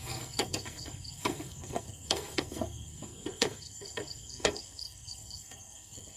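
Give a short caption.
Crickets chirping steadily in the background, with scattered light clicks and taps as the masala-coated corn skewers are handled and knocked against the plastic plate.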